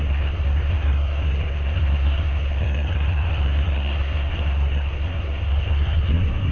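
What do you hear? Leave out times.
Heavy diesel earthmoving machinery, a Cat 385 hydraulic excavator loading a Caterpillar haul truck, running with a steady low rumble.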